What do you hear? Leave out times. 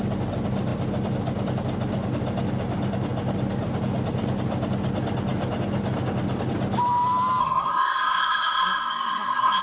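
15-inch-gauge steam locomotive Typhoon running past with its train, with a steady low rumble.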